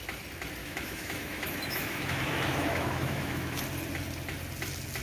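A motor vehicle passing close by: its engine hum and road noise swell to a peak about two and a half seconds in, then fade, over faint regular clicking.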